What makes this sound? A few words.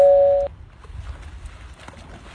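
chime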